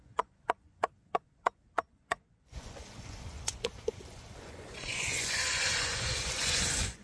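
Cleaver chopping down onto a wooden cutting board nine times in quick, even succession, about three strokes a second, followed by a few light knocks on the wood. Near the end a loud rushing hiss runs for about two seconds and cuts off suddenly.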